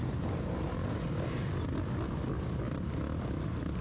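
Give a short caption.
Off-road motorcycle engine noise, loud, steady and unbroken.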